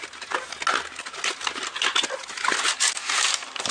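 A small cardboard box and its plastic wrapping being handled and opened during an unboxing: irregular rustling and crinkling with a few sharper clicks, the loudest about one and two seconds in.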